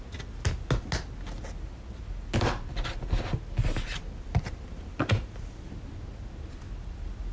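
A few light, sharp clicks and taps from handling trading cards and their foil packs, the loudest about two and a half seconds in, with soft rustling between.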